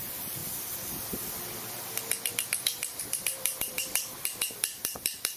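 Steel hammer and drift tapping a bearing race into a Komatsu GD755 grader's front hub housing: light, evenly spaced metallic taps, about five a second, starting about one and a half seconds in.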